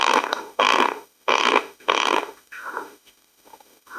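A person's faint breathy throat sounds: four short bursts, evenly spaced in the first two and a half seconds, then a fainter fifth.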